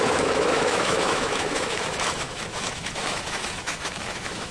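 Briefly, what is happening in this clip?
Water pouring steadily from a small spring outlet and splashing into a pool.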